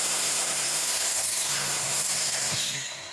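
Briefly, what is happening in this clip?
Ryobi compact miter saw running at full speed while its blade cuts a 45-degree mitre through a wooden strip.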